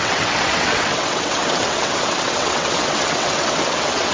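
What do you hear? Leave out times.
Steady rush of a small mountain creek tumbling over rocks and a small waterfall.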